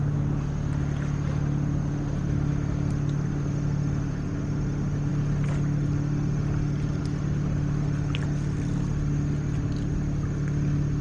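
Mercury outboard motor running steadily at a constant low speed, an even hum that does not rise or fall, with a few faint ticks over it.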